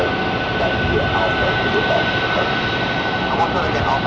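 Boeing 737 MAX 8's CFM LEAP-1B turbofan engines running at taxi power: a steady jet rush with one constant high whine, with voices faintly over it.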